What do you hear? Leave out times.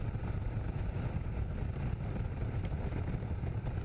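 A Kawasaki motorcycle riding along at steady speed: a steady rumble of wind buffeting the bike-mounted camera's microphone, mixed with the engine.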